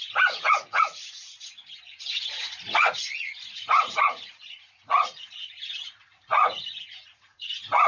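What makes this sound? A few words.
dog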